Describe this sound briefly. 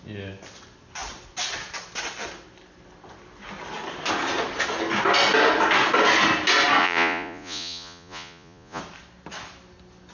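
Scattered light clicks and clinks of a spark plug, test-light wire and tools being handled over an open engine.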